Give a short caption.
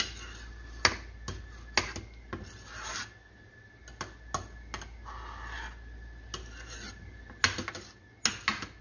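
Metal ladle stirring a stainless steel stockpot of boiling soup, with sharp clinks and scrapes against the pot.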